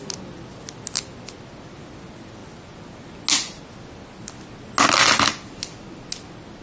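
White chocolate buttons clicking against one another as fingers pick through a handful of them. There are a few light clicks, a sharper click about three and a half seconds in, and a short clatter of clicks about five seconds in, which is the loudest.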